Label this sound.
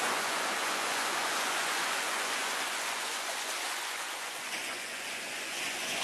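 sea and wind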